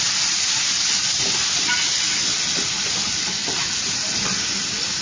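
Chopped tomatoes and ground spices frying in hot oil in a nonstick kadhai, sizzling steadily while a wooden spatula stirs and scrapes them. The sizzle eases slightly about two seconds in.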